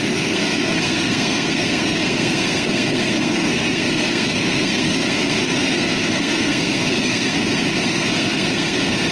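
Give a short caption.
Steady rush of river whitewater tumbling through rapids below a waterfall, an even unbroken roar.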